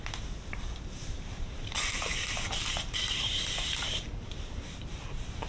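Two back-to-back hissing spritzes from a fine-mist spray bottle of hair treatment being sprayed onto dry hair, each about a second long, starting about one and a half seconds in.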